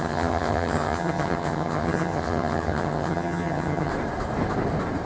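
A DR1A diesel multiple unit running along the track, heard through an open carriage window: a steady rumble of wheels on the rails mixed with rushing air.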